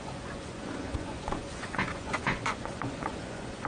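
A few faint, light taps and clicks as hands press a clear stamp down inside a MISTI stamping tool to stamp the image onto the paper. The clicks bunch together about halfway through, with one more near the end.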